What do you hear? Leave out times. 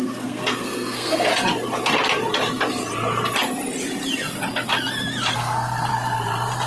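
Diesel engines of a JCB 3DX backhoe loader and a John Deere tractor running steadily at work.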